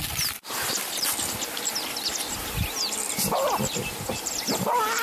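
Birds chirping with short falling notes, and an animal giving two wavering calls in the second half, the later one longer and louder.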